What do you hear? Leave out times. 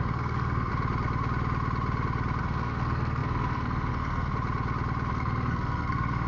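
BMW R1250GS motorcycle's boxer twin engine running at a steady, unchanging note, loud and even throughout.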